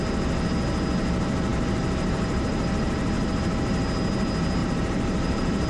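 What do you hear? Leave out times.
Helicopter in steady flight: a loud, even rotor and engine rumble with steady whining tones over it, unchanging throughout.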